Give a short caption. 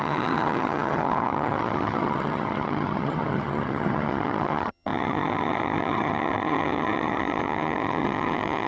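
Manchester Metrolink Bombardier M5000 tram running on its rails, with a rumble of wheels.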